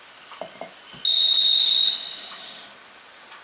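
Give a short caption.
Dry buckwheat poured from a porcelain cup into an earthenware pot.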